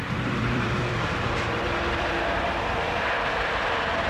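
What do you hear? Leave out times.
Diesel freight locomotive running under power as a container freight train approaches: a steady low engine drone over a broad rumbling haze.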